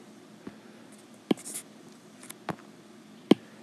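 Apple Pencil tip tapping on an iPad Pro's glass screen while colours are picked and areas filled: about five short, light taps at uneven intervals, the sharpest near the end.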